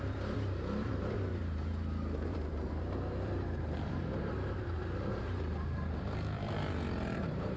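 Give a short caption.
4x4 ATV engine running hard under a rider, its pitch rising and falling over and over with the throttle as it climbs and drops through a rough dirt and wooded trail.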